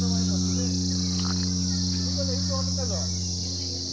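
A steady high-pitched insect chorus chirring through the orchard, over a steady low hum, with faint distant voices.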